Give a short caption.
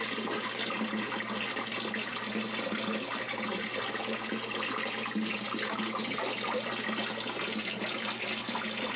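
Water steadily splashing and pouring into an indoor koi tank, as from a filter return or small waterfall, with a low steady hum underneath.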